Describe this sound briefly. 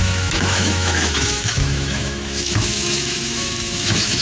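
Scrambled eggs, ham and vegetables sizzling in a frying pan while a spatula stirs and turns them.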